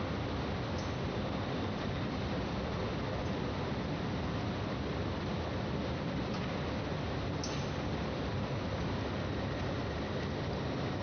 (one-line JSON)
{"title": "Station Hollands Spoor, Den Haag, Nederland - Station Hollands Spoor", "date": "2014-04-04 09:08:00", "description": "Binaural recording made on a platform at Train station Hollands Spoor, The Hague.", "latitude": "52.07", "longitude": "4.32", "altitude": "6", "timezone": "Europe/Amsterdam"}